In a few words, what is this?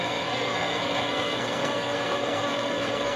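case trimmer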